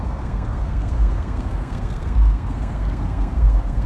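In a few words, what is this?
street traffic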